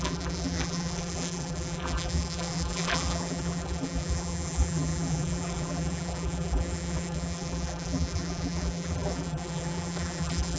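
Steady high-pitched insect chorus with a few short crisp clicks, the loudest about three seconds in, over a low steady hum.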